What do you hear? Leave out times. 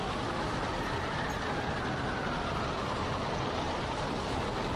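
Storm wind and heavy seas heard aboard a ship: a loud, steady rush of wind and breaking water.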